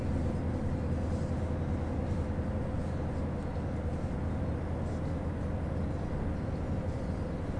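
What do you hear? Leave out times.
Scania truck driving at a steady speed: a continuous engine drone with a steady hum over tyre and road noise, heard from inside the cab.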